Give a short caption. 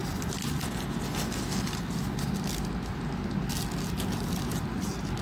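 Folded paper origami units rustling and clicking as they are handled and pushed into a 3D modular origami model: an uneven run of small crisp ticks and scrapes over a low steady hum.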